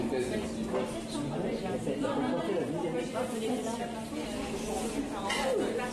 Rambouillet, France - Rambouillet station
The main waiting room of the Rambouillet station. People talking while they wait their train, and some annoucements about a platform change.